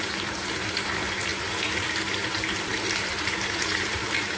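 Beef köfte patties shallow-frying in oil in a pan: a steady sizzle scattered with small crackles and pops.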